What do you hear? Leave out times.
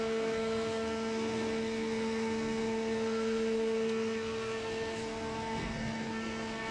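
Vertical hydraulic baler's electric motor and hydraulic pump running, a steady hum with a held pitched whine.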